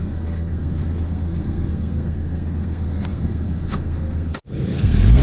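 A car engine idles with a steady low hum and a few faint clicks. After a sudden cut about four and a half seconds in, the Mazda6's engine revs up with a rising pitch and a hiss of snow under the tyres as the car pulls free, loudest near the end.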